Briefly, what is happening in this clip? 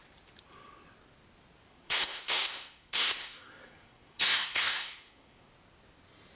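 Compressed-air blow gun fired in six short hissing blasts, each cut off quickly, to blow clogged cast-iron chips out of a tapped hole.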